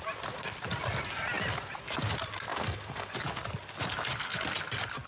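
A firing squad readying their muskets: a run of irregular clicks and knocks as guns and gear are handled.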